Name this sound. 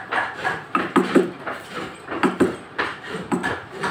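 mallet and chisel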